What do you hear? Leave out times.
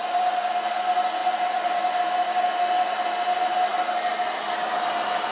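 Handheld hair dryer running steadily, a rush of air with a steady high whine over it, drying a freshly pasted tissue repair on a book page.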